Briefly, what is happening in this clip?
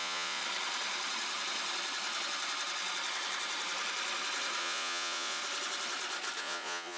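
Homemade remote-controlled McLane reel mower running.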